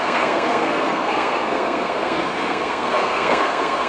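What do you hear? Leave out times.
Metro train of 81-723.1 cars pulling in along the platform and braking, with wheels knocking over rail joints. A whine from the traction drive runs under the wheel noise and slides down in pitch as the train slows. The whole sound fades as the train comes to a stop.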